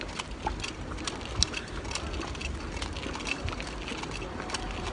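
Street ambience heard through a handheld phone while walking: a low, steady rumble with irregular small clicks and rubbing on the microphone.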